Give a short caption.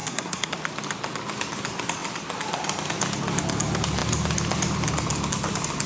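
Hooves of two gaited horses (Tennessee Walking Horse type) beating rapidly and evenly on asphalt at a fast singlefoot gait, a quick stream of clip-clops, over a steady low hum.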